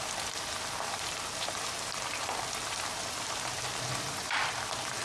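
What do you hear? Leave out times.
Onion paste frying in ghee with spice powders piled on it: a steady sizzle and crackle.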